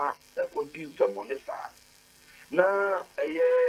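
A man speaking over a telephone line, ending in two long drawn-out vowel sounds.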